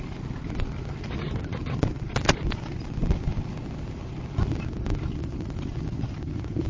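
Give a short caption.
ATV engine running under way over dirt and gravel, with sharp knocks and rattles from bumps.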